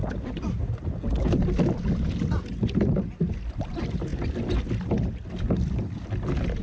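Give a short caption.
Wind buffeting the microphone of a small outrigger canoe, with water sloshing against the hull; loud and uneven, with no engine running.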